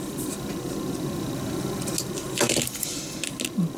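Light clicks and clatters of hard plastic model-kit parts and a hobby knife being handled and set down, with a cluster of sharper clicks about two and a half seconds in, over a steady low hum.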